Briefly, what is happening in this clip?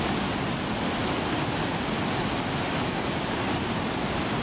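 Loud, steady rush of river water pouring over a weir and churning into white water below.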